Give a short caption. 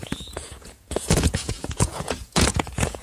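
Soft jiggly slime being squished and worked by hand, giving irregular crackling and popping clicks.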